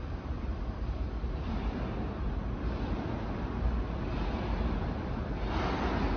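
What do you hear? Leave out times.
New York City subway trains rumbling through an underground station: a steady low rumble.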